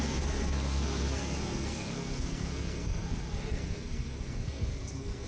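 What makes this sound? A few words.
ambient noise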